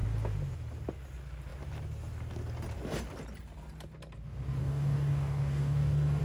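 Jeep Wrangler LJ's 4.0-litre straight-six engine running at low revs as it crawls over rock slabs, getting louder about three-quarters of the way through as more throttle is given. A few short faint knocks are heard along the way.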